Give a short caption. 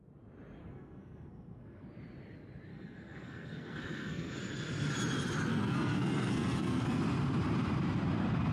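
Aircraft engine noise.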